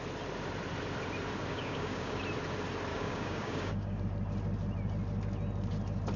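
Steady noise of idling vehicle engines. From about three and a half seconds in it changes to a louder, deeper, steady idling hum from a nearby pickup truck's engine.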